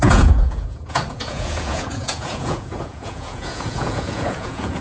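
A door shutting with one sharp knock a moment in, followed by faint scattered clicks and rustles.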